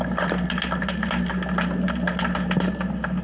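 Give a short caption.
Underwater sound.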